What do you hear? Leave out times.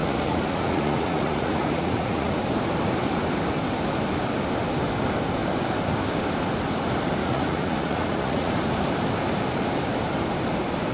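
Ocean surf breaking and washing over a rocky shoreline: a steady, unbroken rush of churning water.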